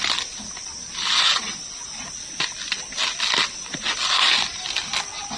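Fibrous coconut husk being torn off the nut by hand, a series of irregular ripping, crunching pulls, the loudest a little past four seconds in.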